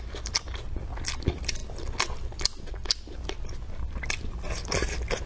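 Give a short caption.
Close-miked chewing of a mouthful of rice with stir-fried pork, celery and greens, with many small wet crunches and clicks.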